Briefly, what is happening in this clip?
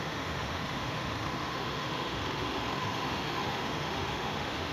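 Ford Transit tipper truck's engine idling steadily.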